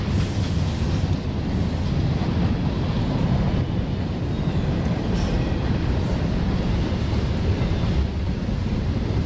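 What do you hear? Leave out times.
Freight train passing, with the steady, heavy low rumble of its cars rolling by.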